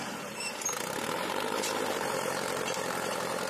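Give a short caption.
Mahindra Arjun Novo 605 tractor's diesel engine running under load as it pulls a spring-tine cultivator through the soil.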